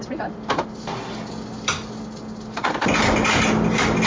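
A metal baking sheet and oven being handled: a few light knocks, then from about three seconds in a louder clatter with several sharp clicks.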